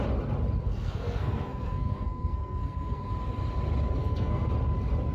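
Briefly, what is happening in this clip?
Double-stack intermodal freight train's well cars rolling past on the rails, a steady low rumble that grows louder.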